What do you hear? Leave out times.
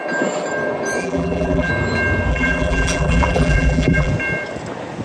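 Amtrak passenger train running on the tracks: a low rumble swells and fades.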